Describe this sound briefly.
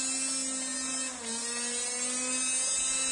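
Pocket bike's small two-stroke engine revved in a quick series of blips.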